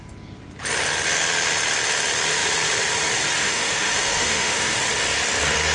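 An electric knife switches on about half a second in and runs steadily, its motor and reciprocating blades slicing through a loaf of bread.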